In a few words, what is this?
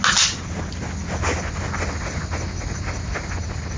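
handling noise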